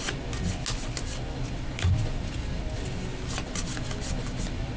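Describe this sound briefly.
Football trading cards being handled and shuffled through by hand, a soft rustling and sliding that comes in swells, with a few sharp clicks.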